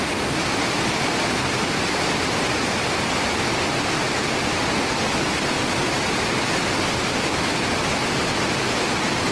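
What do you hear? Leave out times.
Waterfall rushing steadily as water pours over tiered rock ledges, with a few momentary breaks in the sound.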